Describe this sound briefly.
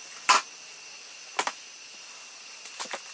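Stainless steel gooseneck drip kettle handled and set down on a stove top: scattered sharp metallic clinks and knocks.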